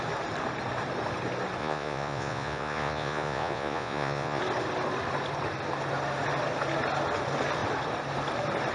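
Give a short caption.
Pool water sloshing and lapping in the gutter beside the microphone.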